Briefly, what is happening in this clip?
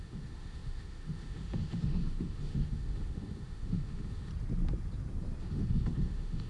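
Wind rumbling on the microphone over water lapping at a plastic kayak's hull.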